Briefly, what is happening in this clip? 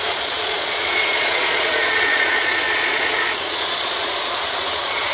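Angle grinder with a cut-off disc cutting through 6-inch steel channel, running steadily under load, with a faint whine from the disc.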